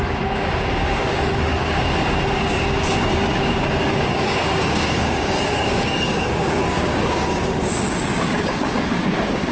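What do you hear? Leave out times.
A diesel-hauled grain train draws closer, its locomotive's engine rumble and a steady high whine growing steadily louder. The whine drops in pitch as the locomotive passes.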